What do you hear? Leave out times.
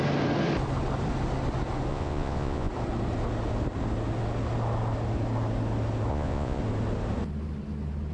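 Mercury Pro XS FourStroke outboard on a bass boat running at speed, with wind and the hull slapping across wakes.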